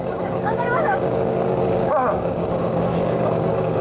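Toyo Tires GR86 drift car's engine running at low, steady revs as the car rolls without drifting, its note briefly dipping about two seconds in.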